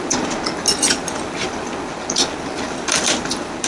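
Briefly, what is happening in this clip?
Someone biting and chewing KFC Hot & Crispy fried chicken: irregular sharp crunches and crackles of the crispy coating, over a low steady hum.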